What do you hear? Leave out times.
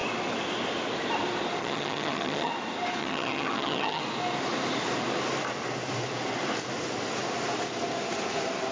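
Keihan 9000 series electric train running past close by on a curve.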